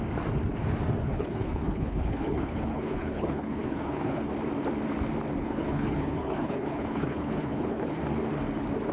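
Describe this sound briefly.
Motorboat engine running steadily, with wind buffeting the microphone and water rushing past the hull.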